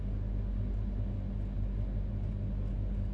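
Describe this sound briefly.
Steady low machine hum, with small metal parts of a barber chair's hydraulic pump clinking as they are handled.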